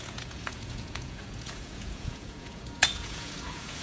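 Light crackling and rustling of leaves and twigs being handled, with scattered small clicks and one sharp click about three seconds in.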